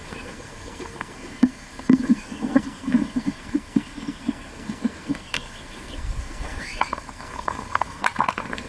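A hand screwdriver backs a screw out of a Honda CRF 230F's air-filter side cover. There are sharp metal clicks, then a run of short ticks about three a second as the screw turns, then a few more clicks near the end.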